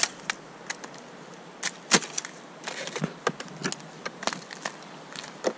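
Footsteps in sandals on gravel and the thin ice of a frozen puddle: irregular sharp cracks and crunches as the ice skin breaks underfoot, the loudest snap just over one and a half seconds in.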